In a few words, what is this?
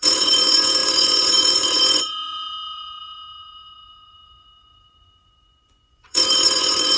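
telephone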